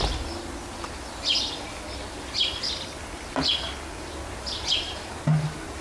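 A small bird chirping over and over, about once a second. A few sharp knocks break in, the loudest about five seconds in, over a steady low rumble.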